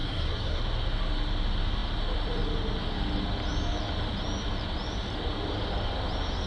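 Steady outdoor rumble and hiss with a constant high-pitched buzz. From about three and a half seconds in, short bird chirps repeat roughly once a second.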